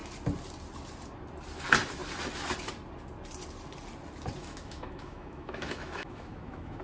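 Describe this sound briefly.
Paper and plastic packaging rustling and crinkling as groceries are unpacked from a shopping bag by hand.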